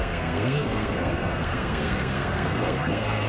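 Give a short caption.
Yamaha YZ250 two-stroke motocross bike engine revving up and down over and over as it is ridden, the pitch swinging repeatedly.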